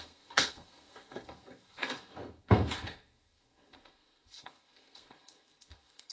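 Panelled interior door being handled and shut, with several knocks and clicks and then one loud thud about two and a half seconds in, followed by a few faint knocks.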